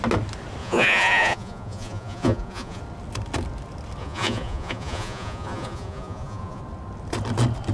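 Handling sounds from camp food prep: scattered knocks as plastic bowls are set down and a brief rustle about half a second in, then a few crunches as an Opinel No. 7 folding knife cuts into a head of cabbage on a wooden board. The small blade makes heavy going of the cabbage.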